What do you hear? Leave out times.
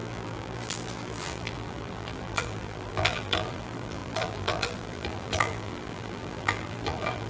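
Irregular light clicks and knocks from hand work at a floor jack and a truck leaf spring.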